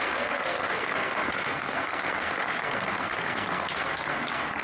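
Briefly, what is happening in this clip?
Audience applauding.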